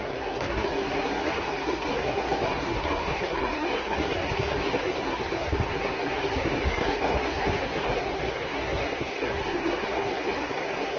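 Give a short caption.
Atlantic surf breaking and washing onto the shore in a steady, continuous rush of waves, with wind buffeting the microphone in low, uneven rumbles.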